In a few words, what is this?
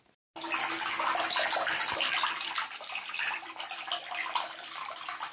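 bath tap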